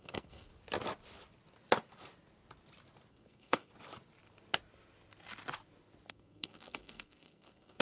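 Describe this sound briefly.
A small knife slitting the packing tape on a cardboard box in short, scratchy cuts.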